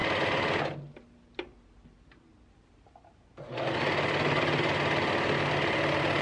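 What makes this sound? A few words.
serger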